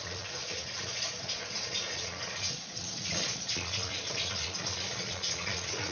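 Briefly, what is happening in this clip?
Kitchen tap running into a stainless steel sink while dishes are washed by hand, with many small clinks and taps of crockery over the steady flow of water.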